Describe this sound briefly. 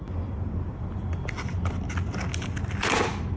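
Cardboard treat box being handled and opened by hand: scattered rustles and clicks.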